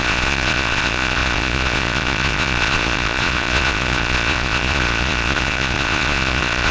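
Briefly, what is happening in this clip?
Mondial SMX Enduro motorcycle's engine running steadily at a cruise of about 100 km/h, with wind and road rush on the mounted camera.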